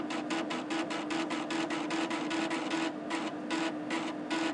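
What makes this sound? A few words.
floppy drive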